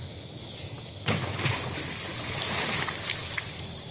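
A yellow fishing float on a line hits the river with a sudden splash about a second in, a second splash just after, then water sloshing as it settles. Insects keep up a steady high trill throughout.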